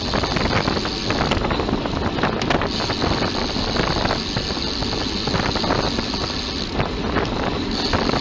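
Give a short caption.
Wind buffeting the microphone of a camera riding along on a moving road bicycle.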